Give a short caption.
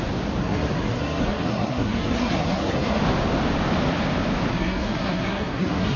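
Rough Arabian Sea surf breaking and washing up a sandy beach in a steady roar, with wind rumbling on the microphone.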